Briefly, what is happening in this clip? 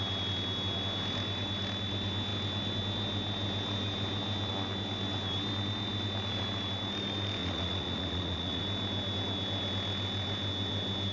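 TBS Discovery quadcopter's 400kv motors and 15-inch props running steadily while holding position, heard from the camera on the quadcopter itself: a loud, steady hum with a high whine that wavers slightly.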